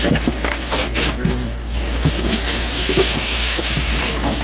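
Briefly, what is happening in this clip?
Cardboard box and its packing being handled during unpacking: scattered knocks and scrapes.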